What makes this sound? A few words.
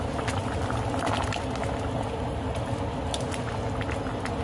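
boiling pot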